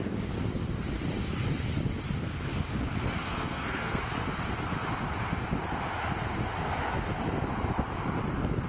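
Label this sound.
jet engine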